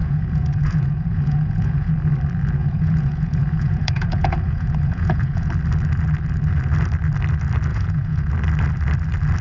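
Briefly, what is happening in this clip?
Wind rushing over the microphone of a bike-mounted action camera while a road bike is ridden, a loud steady rumble, with tyre noise on the tarmac and occasional small ticks.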